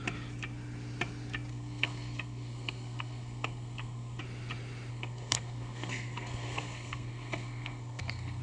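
Light metallic clicks and taps at an uneven pace, with one sharper knock near the end, as the crankshaft of a Ford 4.6 modular V8 is shoved back and forth in the bare block and knocks against its stops. The play is excessive, the sign of a worn-out thrust bearing and a chewed-up crankshaft.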